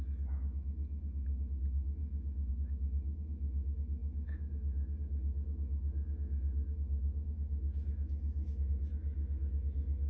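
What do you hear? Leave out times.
Low, steady rumble of a Union Pacific road tie maintenance train's diesel running and moving past.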